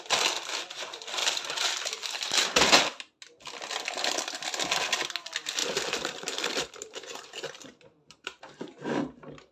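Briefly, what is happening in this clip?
Plastic snack packets crinkling and rustling as they are handled and packed into a clear plastic storage bin, in several long bursts with short pauses.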